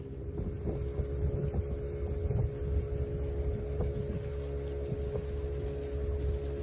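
Motorboat engine running steadily at cruising speed, a constant droning hum with a steady pitch.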